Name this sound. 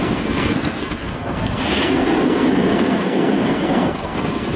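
snowboard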